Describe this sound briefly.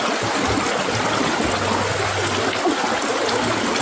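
Shallow stream running over rocks, a steady trickling and gurgling of water.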